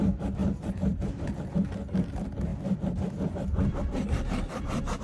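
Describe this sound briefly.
Hand saw cutting into the dry wood of a hollow tree trunk with repeated back-and-forth strokes.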